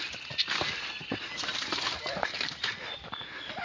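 Hurried footsteps crunching over dry dirt and fallen leaves, an uneven run of short scuffs and crunches.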